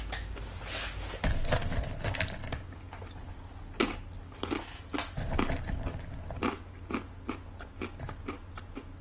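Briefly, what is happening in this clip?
A person chewing close to the microphone: irregular crunches and small clicks over a low steady hum.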